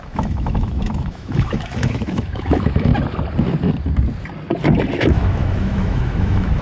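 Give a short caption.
Sounds of a plastic kayak on the water: wind on the microphone and water moving against the hull, with several sharp knocks of gear against the boat.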